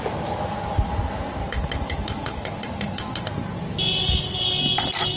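Quick run of about ten sharp metallic clicks, like a utensil tapping on an aluminium bowl as masala is added to aloo kabli. Near the end comes a steady high tone lasting about a second and a half, with one loud click.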